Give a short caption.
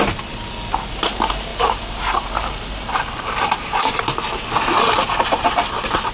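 Cardboard box parts and paper leaflets being handled: rustling, scraping and light taps.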